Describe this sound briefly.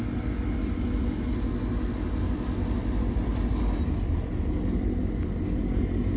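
Car engines rumbling low and steady as vehicles roll slowly past.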